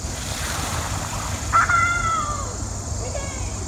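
Bicycle tyres splashing through shallow water running over a paved path. About two seconds in comes a high, falling cry lasting about a second, the loudest sound here, and a shorter falling cry near the end.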